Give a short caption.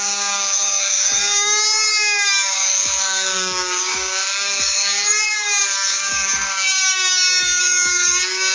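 Handheld rotary tool running a grinding stone inside a metal pipe offcut, grinding out the bore to thin the wall. A steady high whine that starts right away, its pitch wavering and dipping slightly.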